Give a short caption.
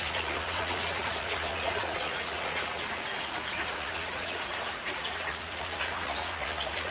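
Water splashing and trickling steadily from a small garden fountain, with a low steady hum underneath.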